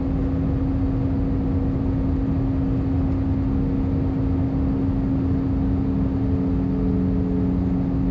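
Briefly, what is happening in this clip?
Airliner cabin noise inside an Airbus A319 in flight: a loud steady rumble of the engines and airflow, with a constant low hum and a fainter tone above it that drifts slightly in pitch.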